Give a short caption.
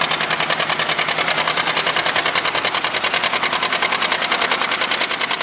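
Two-cylinder John Deere tractor engine idling with a rapid, even popping beat.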